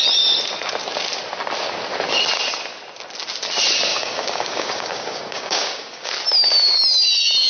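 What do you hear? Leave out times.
Fireworks set off at ground level, sending up whistling shots.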